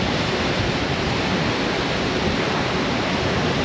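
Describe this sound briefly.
Steady rushing of a tall waterfall, about 100 m high.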